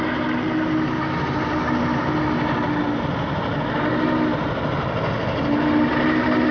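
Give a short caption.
Norfolk & Western steam locomotive's chime whistle sounding two long blasts.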